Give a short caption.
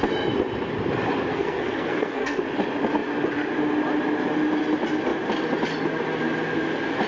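Train running slowly through junction pointwork: wheels clicking over rail joints and crossings against a steady rumble.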